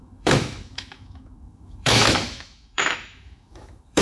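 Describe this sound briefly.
Clamp and metal handling on a workbench: four sharp knocks and clanks as a quick-grip bar clamp is released and the aluminium Kirkey seat back brace is moved.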